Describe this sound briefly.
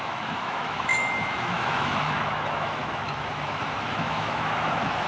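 Steady hiss of freezing rain falling on ice-glazed surfaces.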